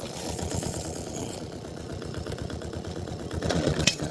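Power tiller engine running at low speed with an even, rapid firing beat, the machine bogged in mud. A single sharp knock sounds about four seconds in.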